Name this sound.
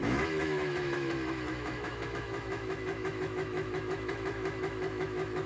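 motorcycle engine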